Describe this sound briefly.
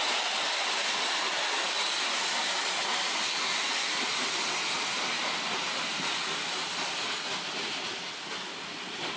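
Peppercorn A1 class three-cylinder Pacific steam locomotive 60163 Tornado working past with its train, a loud steady hissing roar.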